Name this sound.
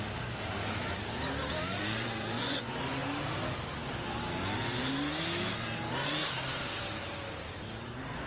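motorcycle engine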